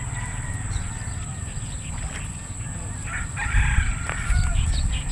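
A rooster crowing once, about three seconds in, over a low rumble that grows louder with it; a few faint sharp clicks.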